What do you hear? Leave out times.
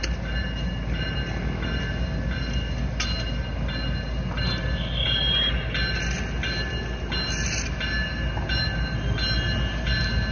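Diesel-electric freight locomotive running at low throttle as it creeps forward over the switches, a steady low rumble with short sharp clicks and squeaks from the wheels on the rails.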